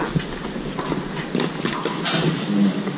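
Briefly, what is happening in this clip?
Footsteps on stone paving in a narrow alley over a low street background.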